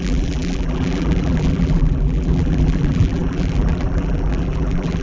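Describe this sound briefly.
Wind buffeting the camera's microphone in flight under a tandem paraglider: a loud, steady rushing noise, heaviest in the low end, that swells and eases slightly.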